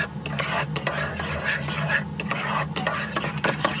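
Spatula stirring and scraping scrambled eggs around a stainless steel wok, with frequent short scrapes and taps against the pan over the sizzle of the egg frying in oil.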